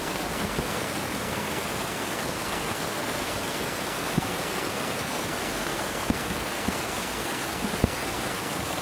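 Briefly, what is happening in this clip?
Steady rushing background noise, with a handful of faint sharp pops from distant fireworks scattered through it.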